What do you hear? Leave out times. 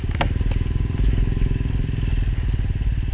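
Royal Enfield 350 single-cylinder motorcycle engine running steadily under load as the bike is ridden through a shallow, stony stream crossing, with a few sharp clicks.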